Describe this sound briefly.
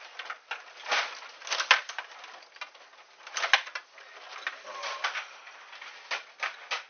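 Rod hockey table game in play: the control rods rattle and spin, and the plastic player figures and puck clack against each other and the boards in irregular bursts, with a few much louder sharp hits.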